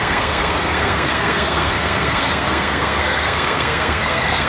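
Steady rain falling, an even continuous hiss with no separate drops or gusts standing out.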